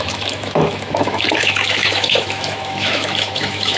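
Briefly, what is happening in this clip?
A thin stream of water pouring into a plastic tub, with splashing as a snakehead moves in the water.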